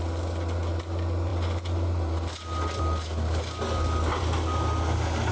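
Compact track loader carrying a Fecon forestry mulcher head, its diesel engine running steadily with a thin high whine above it. In the second half its reversing alarm beeps three times, about a second apart, as the machine backs up.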